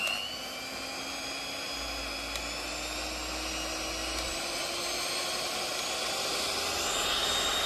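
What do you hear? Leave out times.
Miyako HM-620 190 W hand mixer motor running unloaded with its wire beaters spinning in the air: a steady whine whose pitch climbs gradually.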